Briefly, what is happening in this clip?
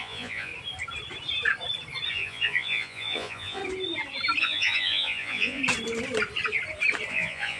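A flock of 18-day-old chicks peeping, many short high chirps overlapping without a break.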